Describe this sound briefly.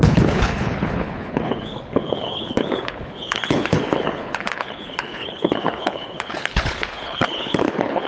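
Fireworks display: a rapid, irregular series of loud bangs from exploding aerial shells.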